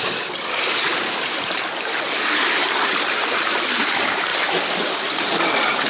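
Water sloshing and trickling among shoreline rocks, steady throughout, with clothing rustle and a few light knocks from a phone carried close against the body, the last ones near the end.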